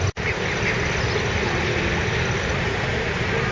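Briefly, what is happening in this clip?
Mallard ducks calling softly among a resting brood, over a steady low rumble of background noise.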